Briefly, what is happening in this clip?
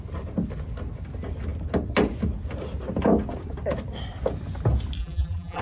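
Scattered clicks, taps and light rattles of hands working the wiring harness and its plastic plug connectors into an FR-S trunk lid.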